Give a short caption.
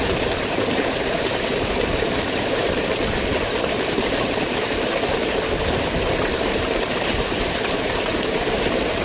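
Small rocky stream tumbling over boulders: a steady splashing rush of water.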